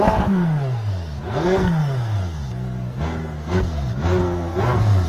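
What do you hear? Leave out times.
McLaren twin-turbo V8 revved repeatedly while standing still.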